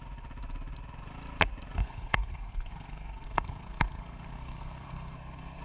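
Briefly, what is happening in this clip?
Off-road motorcycle engine running steadily.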